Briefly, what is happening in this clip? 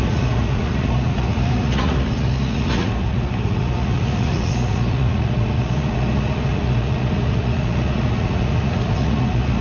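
Hitachi 350 long-reach excavator's diesel engine and hydraulics running steadily under load as the boom and grading bucket work, heard from inside the cab, with a few faint knocks.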